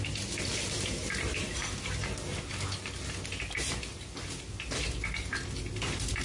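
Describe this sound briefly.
Chopsticks beating flour batter in a ceramic bowl: scattered sharp clicks and taps.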